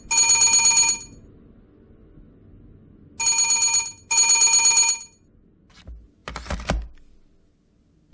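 Desk telephone ringing in a double-ring pattern: two short rings, a pause of about two seconds, then two more rings. About six and a half seconds in, a short clatter comes as the handset is picked up.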